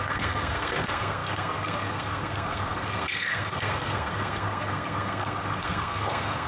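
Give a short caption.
A metal ladle stirring a large aluminium pot of thick chicken curry with chunks of potato and sweet potato: wet sloshing of the stew and short scrapes of the ladle against the pot.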